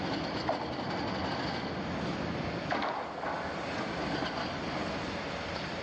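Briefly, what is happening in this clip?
Liebherr 974 demolition excavator running its diesel engine under load while its shear works the torn steel wall of a double-walled oil tank: a dense, steady machine and metal noise with a few sharp metallic clanks.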